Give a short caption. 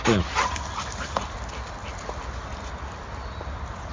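Labrador retriever panting hard, out of breath from a long run.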